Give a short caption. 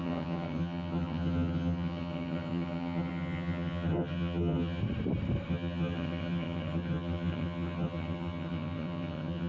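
Kobelco excavator's diesel engine running with irregular surges in level as it lifts and lowers a precast concrete sheet pile on a strap. People's voices come and go over it.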